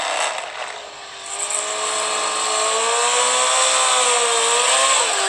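Kawasaki ZX-14 sport bike's inline-four engine held at high revs during a rear-tyre burnout, its pitch wavering up and down and then dropping near the end, over a steady hiss.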